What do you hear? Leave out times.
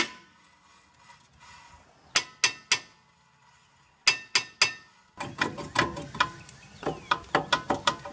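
Hammer blows ringing on the old rear brake rotor of a Volvo S60, in groups of two and three.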